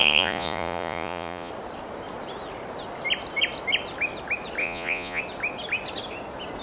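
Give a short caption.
Outdoor nature ambience: a rushing noise swells and fades.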